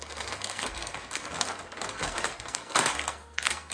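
Crinkling and crackling of a metallic anti-static bag as a graphics card is pulled out of it, irregular and loudest about three seconds in.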